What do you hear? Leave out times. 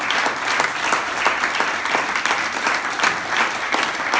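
A small audience applauding steadily, with individual hand claps standing out.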